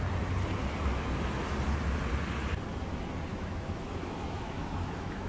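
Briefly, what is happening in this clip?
Road traffic noise: motor vehicles running nearby.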